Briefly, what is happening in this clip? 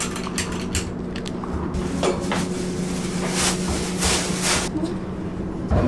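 Light kitchen handling sounds: scattered short clatters and rustles.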